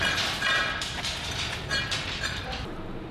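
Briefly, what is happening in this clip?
Steel plate and hoist chain clinking and rattling as a welded steel boat-building cradle is lifted on a chain hoist.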